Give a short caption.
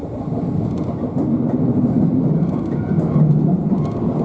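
Shizuoka Railway 1000 series electric train running on the line, heard from inside the car: a steady rumble of running noise with scattered clicks and knocks from the wheels and track.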